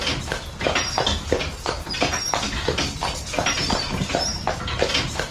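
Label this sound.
horse hooves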